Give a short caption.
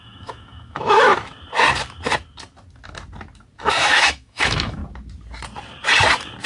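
Large plastic Spawn action figure being handled and turned on its stand: irregular plastic clicks, knocks and scrapes as the sculpted cape rubs and shifts, with a few brief creaks.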